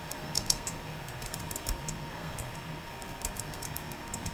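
Computer keyboard being typed on: a faint, irregular run of key clicks, over a faint steady hum.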